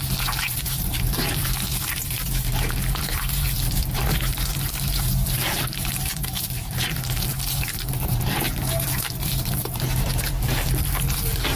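Hands squeezing and kneading wet gym chalk paste mixed with crumbled chalk chunks: continuous wet squelching with dense, irregular crackling as the chunks break down in the paste.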